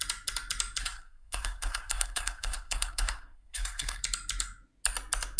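Clicky mechanical keyboard switches typed in quick bursts, first on a 3D-printed case without gaskets, then, about three and a half to four and a half seconds in, on a 3D-printed case mounted on TPU gaskets. This is a side-by-side test of how the gaskets change the typing sound.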